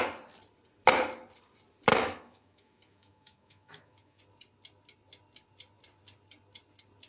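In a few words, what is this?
oven timer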